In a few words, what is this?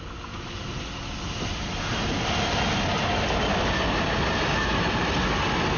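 freight train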